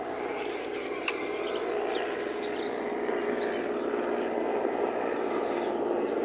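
A steady, distant engine drone, with a few faint bird chirps and one sharp click about a second in.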